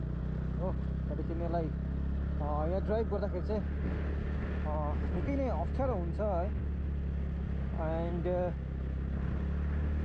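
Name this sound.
motorcycle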